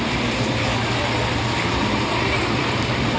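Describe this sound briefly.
Steady low rumble of parked heavy trucks' diesel engines idling, with faint voices in the background.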